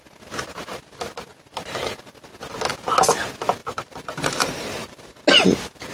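A woman coughing and clearing her throat in several short bouts, the sharpest cough about a second before the end.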